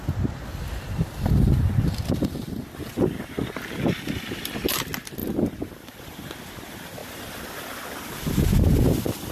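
Wind buffeting the microphone in gusts, loudest near the end, with a few light knocks and one sharp crack about four and a half seconds in.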